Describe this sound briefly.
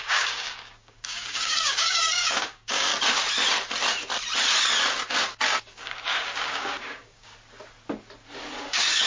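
A series of workshop sounds: a hand brush scrubbed in quick strokes across a wooden board.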